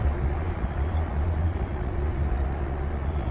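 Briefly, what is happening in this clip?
Low rumble of a passing freight train, slowly fading as it moves away.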